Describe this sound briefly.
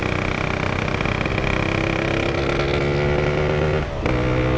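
Yamaha RX-King's two-stroke single-cylinder engine revving up and shifting through the gears several times over, with a rush of wind underneath.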